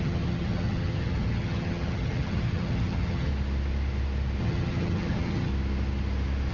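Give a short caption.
Steady drone of a Piper PA28-161 Warrior's four-cylinder Lycoming engine and propeller, heard inside the cabin in flight on final approach.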